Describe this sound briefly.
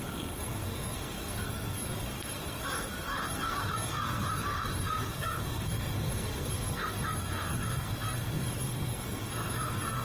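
Birds calling in several bursts of quickly repeated short notes, over a steady low hum.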